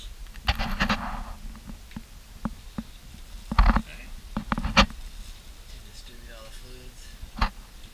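Handling sounds: a few sharp clicks and knocks, one followed by a brief rustle, as the plastic syringe and cap and the paper drape are handled after the injection.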